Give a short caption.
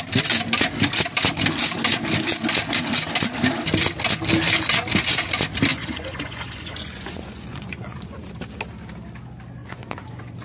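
A stream of water pouring into a plastic bucket, splashing loudly as the bucket fills.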